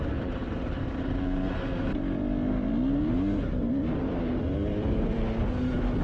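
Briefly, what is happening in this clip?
A Husqvarna TE300 two-stroke enduro motorcycle engine revving up and down repeatedly as it is ridden along a sandy trail.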